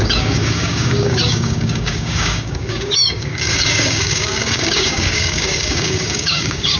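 Aviary finches and budgerigars: scattered short falling chirps and wings flapping as birds fly to the feeder, with a loud quick run of chirps about three seconds in.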